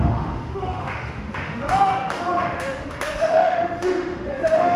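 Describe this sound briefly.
Voices yelling in long, drawn-out shouts, with several sharp thumps and slaps of bodies on a wrestling ring's canvas.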